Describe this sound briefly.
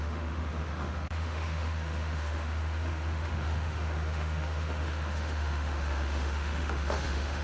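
Heavy diesel engine of earth-moving machinery running under load, a deep steady rumble whose pitch rises and falls slowly several times.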